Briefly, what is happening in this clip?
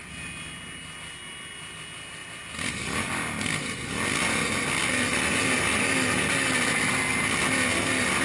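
Cruiser motorcycle engines pulling away.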